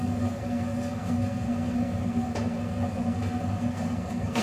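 Steady low mechanical drone of commercial kitchen equipment, with a couple of light knocks, one about two and a half seconds in and one near the end.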